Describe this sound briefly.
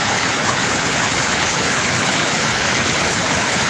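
Heavy rain and muddy floodwater rushing across flooded paddy terraces: a steady, even hiss that does not let up.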